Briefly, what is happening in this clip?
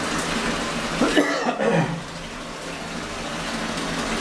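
Water draining out of a Singer top-loading washing machine's tub, a steady rush of running water.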